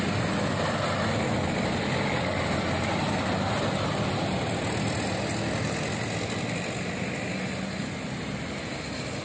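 Road traffic passing close by: minibus, motorcycle and car engines with tyre noise, loudest at the start and gradually fading away.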